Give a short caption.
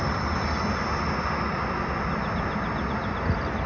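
Steady rushing hum from a parked Boeing 767-300ER airliner.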